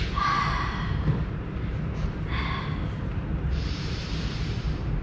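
A woman breathing audibly while resting after exercise: a few separate breaths, the longest exhale about four seconds in, over a steady low hum.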